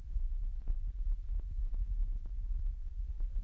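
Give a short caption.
Low, steady rumble on a handheld phone's microphone, broken by many small knocks and thuds, as in wind buffeting and handling noise.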